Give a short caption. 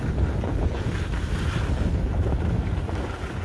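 Wind buffeting the microphone of a camera carried by a skier on the move, a steady low rumble, with the hiss of skis sliding over packed snow.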